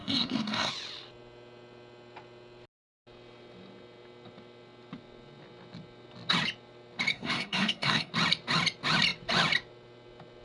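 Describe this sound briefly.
Homemade 24-volt geared mini drill press running, its step drill bit cutting into a metal washer.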